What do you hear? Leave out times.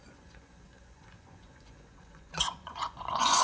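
Two sharp clicks of the rocker switches on a Zacconi Riviera Espresso lever machine.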